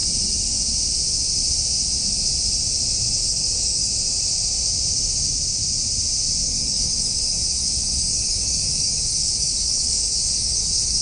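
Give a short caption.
Continuous chorus of insects, a steady high-pitched shrilling that holds without a break.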